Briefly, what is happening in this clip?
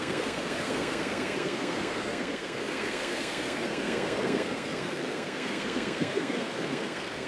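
Soft waves washing onto a sandy beach.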